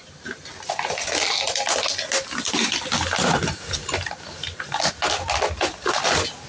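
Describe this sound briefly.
Small plastic toy cookware handled and set down on a hard stone surface: a loose series of light clicks, taps and clatters.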